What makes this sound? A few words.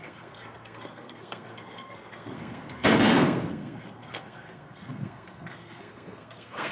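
air cannon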